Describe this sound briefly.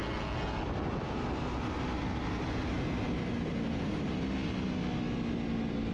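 Ducati V-twin sportbike engine at speed under heavy wind rush on the microphone, its pitch rising and falling with the throttle.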